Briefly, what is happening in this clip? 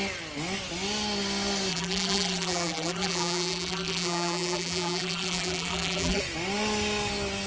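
A two-stroke chainsaw running at high revs, cutting a ventilation opening through a burning shingled roof. Its pitch dips several times as the chain bites into the roof.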